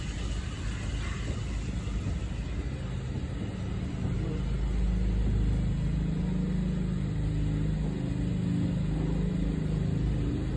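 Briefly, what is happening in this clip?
Steam trains standing at a station platform.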